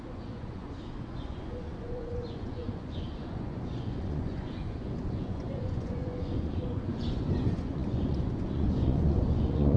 Rain, downtown Bucharest
Rain beginning to pour in the yard behind the apartment buildings
Bucharest, Romania, 14 June 2011, ~16:00